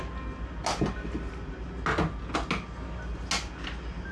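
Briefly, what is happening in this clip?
Small makeup items and plastic cases being handled and set down: a series of sharp clicks and knocks, about seven in all, irregularly spaced over a low steady hum.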